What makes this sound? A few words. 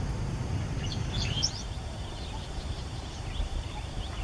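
bird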